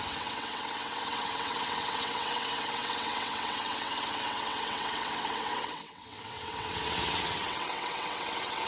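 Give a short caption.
Work Sharp Ken Onion Edition electric belt knife sharpener running with its fine belt: a steady motor whine with the abrasive belt rubbing along a knife blade drawn through the guide.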